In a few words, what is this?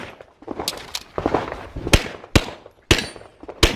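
pistol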